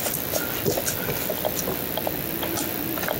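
Irregular crunches and small knocks of footsteps on a rocky dirt mountain trail, with one louder thump about half a second in.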